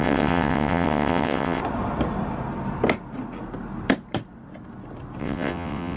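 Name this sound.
car door trim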